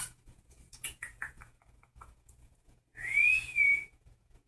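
A person whistling once: a single clear whistle of about a second that rises and then falls, about three seconds in. It comes after a few short, soft clicks.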